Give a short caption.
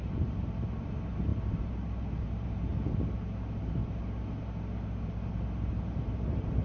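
An engine running steadily with a low rumble and hum.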